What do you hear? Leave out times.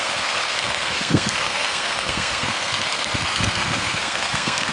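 A horse's dull hoofbeats on grass, irregular, under a steady hiss.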